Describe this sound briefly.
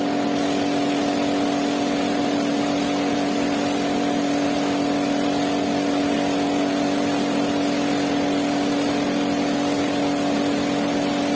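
Pressure washer running steadily: its motor and pump hum at a constant pitch under the hiss of the water jet spraying onto a soaked rug.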